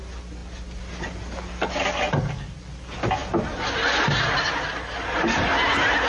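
Several sharp knocks and thumps against a bunk-bed ladder as a heavy man struggles to climb it while being pushed from below. Studio audience laughter swells from about halfway.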